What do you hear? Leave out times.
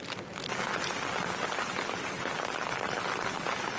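Rain pattering steadily on a tarp shelter, a dense hiss of countless drop hits.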